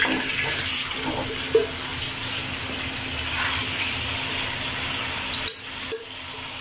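Mutton pieces dropped into hot oil in an aluminium karahi, the oil sizzling with a steady hiss. A few light knocks sound, one about one and a half seconds in and a couple near the end.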